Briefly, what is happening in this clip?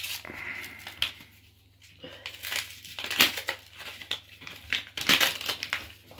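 Paper and card being handled: irregular crinkling and rustling with a few louder crackles.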